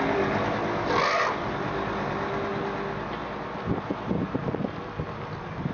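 Outdoor background noise with a steady motor hum. There is a brief higher-pitched sound about half a second in, and wind buffets the microphone from about three and a half seconds in.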